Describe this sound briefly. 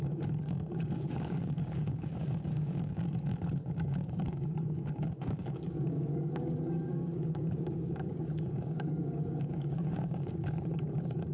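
Steady riding noise from a moving electric bike: wind rushing over the handlebar camera's microphone, with tyre rumble, holding an even level throughout.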